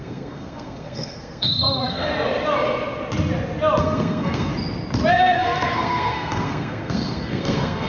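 Basketball game in an echoing gym: voices shouting from about one and a half seconds in, with a ball bouncing and short high squeaks from sneakers on the hardwood floor.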